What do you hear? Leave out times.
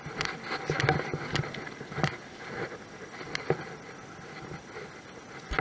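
Camera handling noise as clothing and fern fronds brush and knock against the microphone during movement through undergrowth: scattered rustles and sharp knocks.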